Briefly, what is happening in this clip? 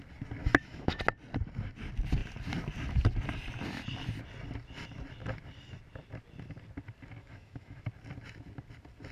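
Handling noise on a small action camera as it is carried and gripped: an uneven low rumble with rubbing and scraping, and a few sharp knocks.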